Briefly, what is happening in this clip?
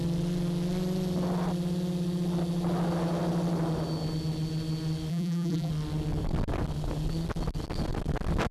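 Tricopter's three Emax XA2212 brushless motors and propellers humming steadily in flight, heard close up through the onboard camera, with short bursts of rushing noise.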